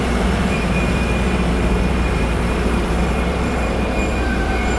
Norman Road, Deptford, London - Approaching Deptford Creek
Sounds collected as part of an MA research project exploring phenomenological approaches to thinking about the aesthetics and stewardship of public space. A sound gathered at the turning point leading walkers towards Deptford Creek - a narrow, sheltered waterway; an inlet and offshoot of London's snaking River Thames -, one of the most biodiverse landscapes for its size in London, and one of the rare 2% of Tidal Thames’ river edges to remain natural and undeveloped. The Norman Road entrance to this urban eco-site is elusive, veiled by various luxury flat complexes the walker becomes an intruder, as the the line between public and pseudo-public space becomes increasingly blurred. To reach the turning, the walker must first venture through the cacophony of commuter traffic combined with a tireless flow of construction vehicles, symptomatic of the untiring development projects absorbing public spaces in the Creekside area.